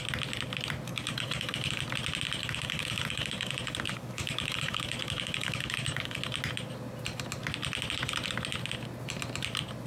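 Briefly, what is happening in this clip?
Fast typing on a 60% mechanical keyboard with a ceramic housing.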